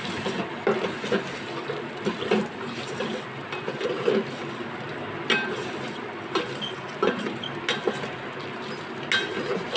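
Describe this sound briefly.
Wooden spatula stirring and scraping in the metal inner pot of an electric rice cooker, with irregular knocks against the pot, over light sizzling of okra and spices frying in oil.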